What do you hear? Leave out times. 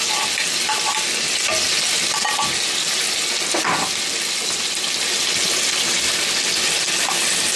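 Corned beef, garlic and onion frying in oil in a pan, a steady sizzle. Scattered sharp clicks and scrapes of a metal spoon against the can and pan run through it.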